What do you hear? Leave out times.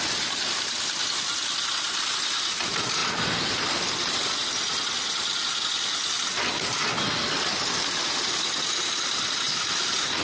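Automatic chain-link fence machine weaving galvanized wire into diamond mesh.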